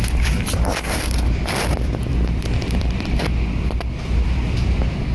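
Airport Express train carriage in motion: a steady low rumble, with a few short sharp clicks and knocks.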